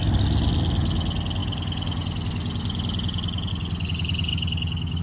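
Large truck diesel engine running with a steady low rumble, under a high, fast-buzzing whine.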